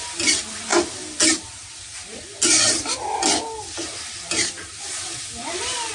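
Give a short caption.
Metal spatula stirring and scraping food frying in oil in a wok.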